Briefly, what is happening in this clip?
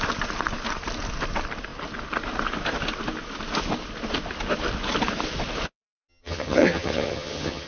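Mountain bike rolling down a rough, rocky trail: a continuous clatter of the bike and tyres over the ground, with wind noise on the mic.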